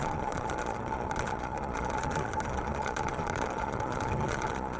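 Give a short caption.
Wind and road noise from an electric bike ridden at speed on a paved road, with a thin steady high whine throughout and a few brief knocks from bumps.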